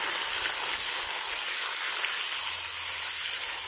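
Pieces of meat sizzling in hot oil in a kazan as they go in to brown for plov: a steady hiss.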